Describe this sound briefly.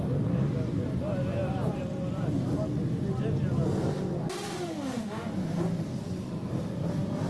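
Motorcycle engines running among crowd voices.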